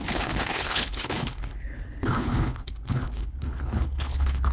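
Crinkling of a small plastic bag and light clinks of metal costume jewelry being handled, densest in the first second and a half and then thinning to scattered clicks.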